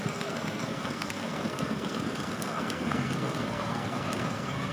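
Children's battery-powered ride-on toy jeep driving over brick paving: its plastic wheels rumble and rattle on the pavers over a steady, faint electric motor whine.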